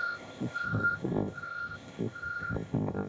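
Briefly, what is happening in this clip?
Reversing alarm on heavy earthmoving machinery beeping steadily over the rumble of its running engine.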